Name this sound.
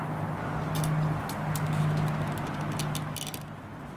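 ambient noise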